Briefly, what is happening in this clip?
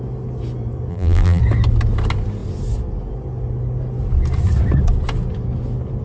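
Inside the cabin of a Tesla Model S electric car rolling slowly, a steady low hum.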